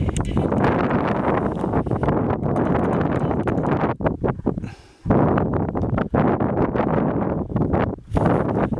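Wind buffeting the camera microphone in loud, rough gusts, with a brief lull about five seconds in.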